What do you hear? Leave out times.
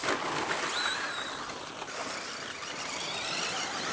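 Radio-controlled short-course truck driving on a dirt track: a high-pitched motor whine that rises and falls with the throttle, over the scrabble of its tyres on dirt, with a few louder swells as it passes.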